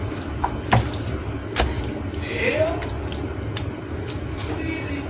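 Hands squishing and kneading raw pork collar slices in a wet soy-and-garlic marinade in a stainless steel pan: faint wet squelches, with a few light clicks in the first couple of seconds.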